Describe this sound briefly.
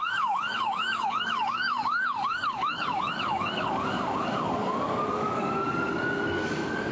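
Street traffic noise.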